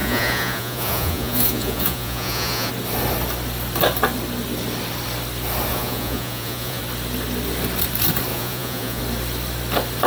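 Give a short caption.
A knife cutting broccoli florets on a plastic cutting board: scattered sharp knocks of the blade on the board.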